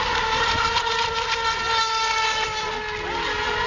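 Electric RC racing boat motors running flat out, a steady high-pitched whine made of several tones that shift slightly in pitch, over the hiss of the hulls on the water.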